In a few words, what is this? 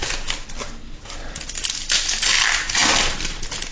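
card pack wrapper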